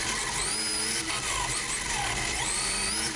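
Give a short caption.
Radio-controlled touring car heard from on board while driving at speed. Its motor and drivetrain whine rises in repeated glides as it accelerates and drops off between them, over constant rumble and tyre noise.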